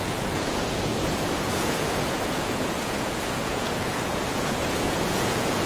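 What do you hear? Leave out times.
Small ocean waves washing onto a sandy beach: a steady rushing of surf that swells slightly now and then.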